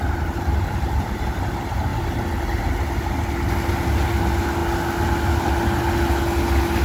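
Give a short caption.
Water from a man-made rock waterfall and stream running and splashing over rocks into a pond, with a low rumble underneath.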